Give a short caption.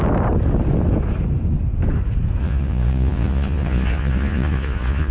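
Wind buffeting the microphone on a fast mountain-bike descent, over the steady rolling of knobby tyres on a dirt trail, with scattered small knocks and rattles from the bike over bumps.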